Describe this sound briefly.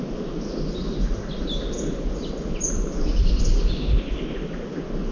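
Small wintering birds chirping, many short, high calls repeated over and over, over the sound of wind in the trees.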